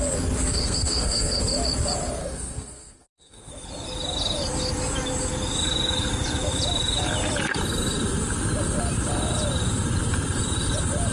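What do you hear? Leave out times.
Doves cooing over and over, with insects trilling steadily in the background.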